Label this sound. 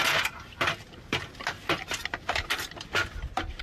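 ladder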